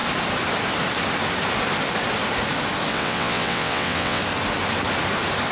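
Small woodland waterfall spilling over rock ledges: a steady rush of water.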